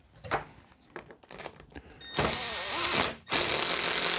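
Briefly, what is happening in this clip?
Cordless screw gun driving the armrest screws into an office chair's backrest frame, in three runs.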